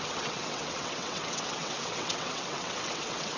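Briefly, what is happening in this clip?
Heavy rain falling steadily, an even hiss with the odd sharper drop ticking through it.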